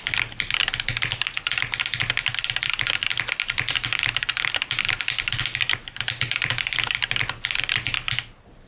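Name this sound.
mechanical keyboard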